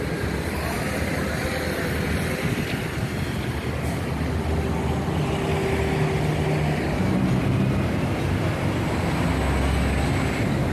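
Outdoor road-traffic ambience: a steady low rumble of vehicles that grows a little louder about seven seconds in.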